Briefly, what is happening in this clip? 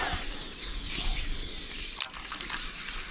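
Water splashing and sloshing.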